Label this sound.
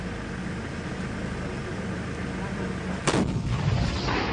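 cannon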